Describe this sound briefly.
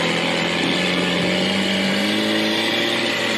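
Off-road truck engine running hard under load in deep mud, revving up and easing off a couple of times.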